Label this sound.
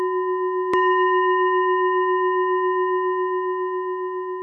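singing bowl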